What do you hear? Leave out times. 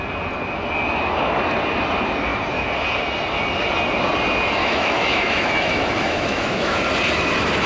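Jet airliner's engines passing the runway.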